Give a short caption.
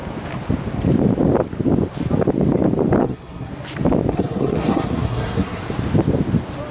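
Strong wind buffeting the microphone on a ship's open deck at sea.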